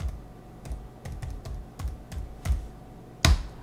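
Password being typed on a Chromebook's laptop keyboard: a run of separate key clicks at an uneven pace, with one harder key press near the end.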